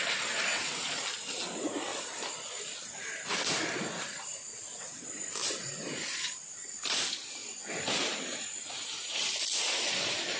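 Riverside ambience: the steady hiss of a flooded river flowing past the bank, with a thin, steady high-pitched tone over it. Four sharp clicks or rustles break through, the loudest near the end.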